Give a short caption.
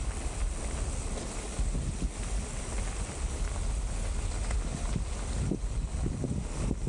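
Wind buffeting the microphone with a heavy low rumble and uneven gusts, with scattered short knocks and rattles, as from a bike-mounted or helmet camera while riding.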